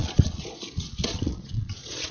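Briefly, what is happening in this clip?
Plastic gift wrapping and a cardboard box being handled, with irregular crinkling and rustling.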